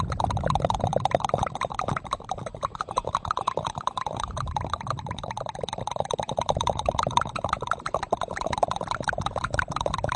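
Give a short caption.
Close-miked ASMR mouth sounds: dense, rapid wet clicks and smacks of lips and tongue right against a foam-covered microphone.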